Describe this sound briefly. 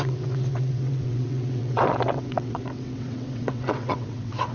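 Kitchen knife on a plastic cutting board: scattered taps from chopping onions and a few longer scrapes as the blade sweeps the chopped onion across the board.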